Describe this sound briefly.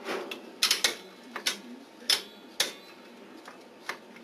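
Rope being pulled through a rope-length counter, making a run of irregular sharp clicks and knocks, about a dozen.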